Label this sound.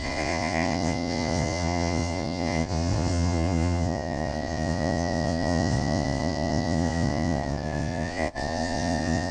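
string trimmer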